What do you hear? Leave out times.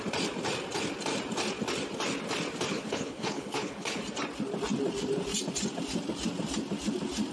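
Forging power hammer striking a red-hot steel ring on the anvil again and again in a rapid, steady series of blows.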